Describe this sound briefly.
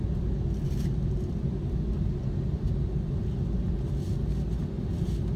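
Steady low rumble inside the cabin of an Airbus A330-300 taxiing at low engine power, the engines humming and the wheels rolling over the taxiway, with a few faint clicks.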